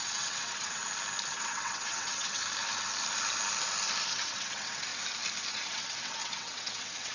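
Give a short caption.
Märklin H0 model trains running on stamped-metal M-track.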